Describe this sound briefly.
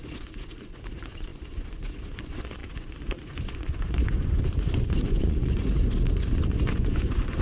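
Mountain bike descending a rocky, loose-gravel track: tyres crunching over stones and the bike rattling, under a heavy wind rumble on the microphone.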